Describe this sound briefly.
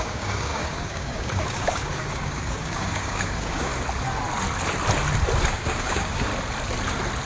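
Lazy-river water sloshing and lapping right at the microphone as it drifts with the current.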